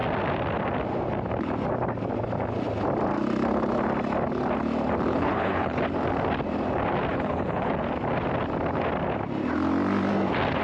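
Honda CRF450R's single-cylinder four-stroke engine running under way at speed, mixed with heavy wind rushing over the camera microphone. The engine note shifts about three seconds in and again about nine seconds in.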